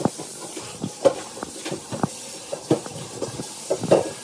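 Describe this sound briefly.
Two dogs playing on a tile floor: a small puppy's scattered claw clicks, taps and scuffles around a larger dog, over a steady hiss.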